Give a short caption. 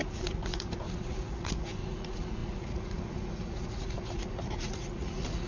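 Panini XR football trading cards being flipped and slid against each other in the hands: soft rustling and light clicks.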